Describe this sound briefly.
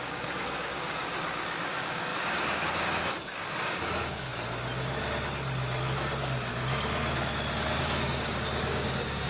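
A 1996 Ford F-350's 7.3 L Powerstroke turbo-diesel working under load at low speed, climbing a steep rocky trail in four-wheel drive and a low gear.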